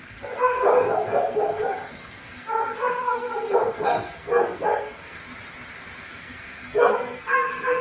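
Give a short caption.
Dog barking in repeated bursts of several quick barks.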